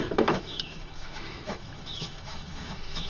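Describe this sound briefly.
Metal knocks and clinks of hand tools and drive-shaft parts being worked on a Polaris RZR driveline.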